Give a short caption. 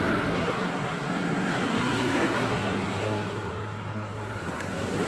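Road traffic passing close by. Several vehicles swell and fade.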